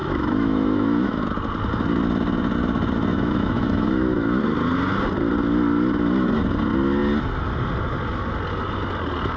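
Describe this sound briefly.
KTM EXC 300 two-stroke dirt bike engine, fitted with a SmartCarb 2 carburettor, under way. It revs up and backs off again and again as the rider accelerates and lets off the throttle.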